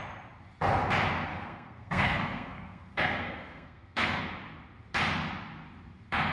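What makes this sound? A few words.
knocking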